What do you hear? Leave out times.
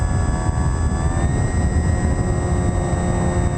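Model aircraft's motor and propeller, heard from a camera on the plane itself.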